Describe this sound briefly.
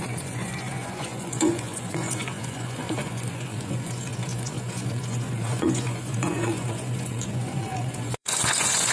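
Bell-pepper-filled pastries deep-frying in hot oil, sizzling loudly and steadily as a wooden spatula turns them, with a few light knocks.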